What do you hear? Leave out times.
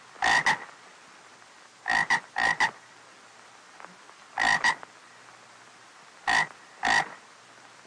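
A frog croaking.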